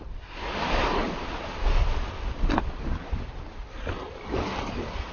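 Small waves washing in on a shingle beach, swelling and fading, with wind buffeting the microphone.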